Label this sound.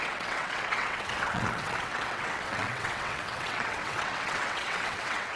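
audience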